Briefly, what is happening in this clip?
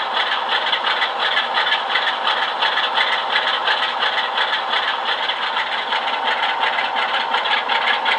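Sound decoder in a model Class 47 diesel locomotive playing the Sulzer engine through a small double speaker, with the locomotive standing still: a quieter steady hum.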